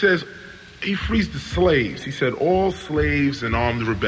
Emancipation Proclamation - Lincoln frees the slaves, KRS-One 1990